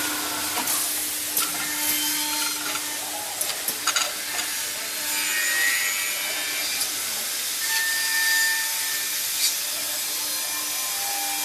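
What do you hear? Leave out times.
Bacci Double Jet 13-axis CNC machining centre working wooden chair rails: its circular saw blades and spindle heads run and cut the wood with a steady motor whine and sawing noise.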